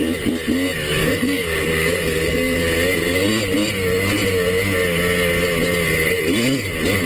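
Kawasaki KDX200's two-stroke single-cylinder dirt bike engine running hard under throttle, its pitch rising and falling again and again as the throttle is worked.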